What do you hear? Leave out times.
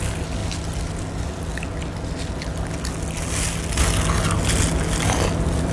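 Bites into crispy fried chicken.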